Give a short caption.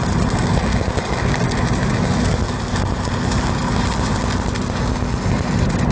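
Shielded metal arc (stick) welding arc crackling and sizzling steadily as an electrode runs a fill pass on 16-inch steel pipe, over the steady drone of an engine-driven welding machine running.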